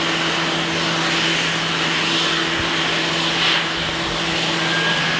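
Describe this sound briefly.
Airbus A310 jet engines at takeoff power as the airliner runs down the runway and lifts away.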